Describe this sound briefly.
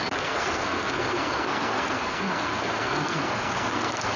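Steady rushing of a fast-flowing river.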